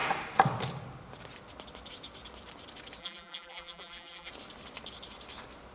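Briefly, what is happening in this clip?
Plastic marker pens and caps being knocked and set down on a table.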